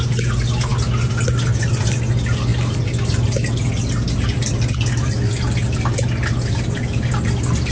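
Reptile enclosure mister spraying a fine water mist, with rapid scattered drips of water over a steady low hum.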